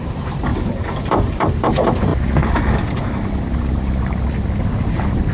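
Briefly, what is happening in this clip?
Steady low rumble of a fishing boat's engine running.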